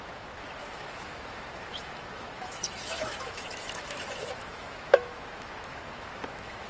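Water being poured into a cooking pot for boiling, over a steady background hiss, with one sharp ringing clink a little past halfway.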